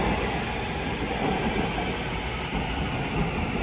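Seoul Subway Line 2 train heard from inside the passenger car: a steady rumble of wheels on rail and running noise, with no distinct events.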